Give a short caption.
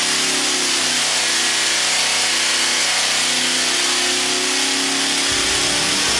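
A 600 cubic inch ProCharger-supercharged, fuel-injected marine engine running on the dyno under a pull on 93-octane pump gas.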